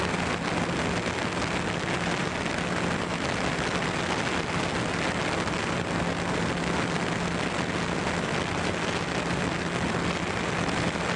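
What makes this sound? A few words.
RC plane motor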